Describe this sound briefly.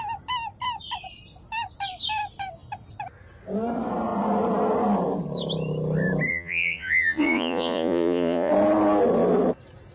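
A string of different animal calls cut one after another, among them chickens clucking and a rooster crowing.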